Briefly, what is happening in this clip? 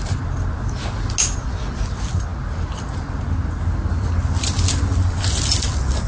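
Beads, chains and cords of a tangled pile of costume jewelry being handled and pulled apart on a cloth.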